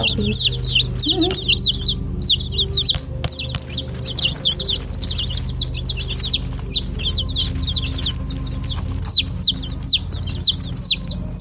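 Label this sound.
chick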